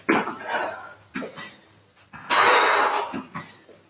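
A woman breathing hard from the exertion of a fast hopping exercise: a few short, quiet breaths, then one longer exhale about two and a half seconds in.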